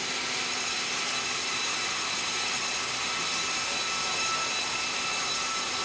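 Sawmill saw running and cutting meranti timber: a loud, steady whine over dense mechanical noise.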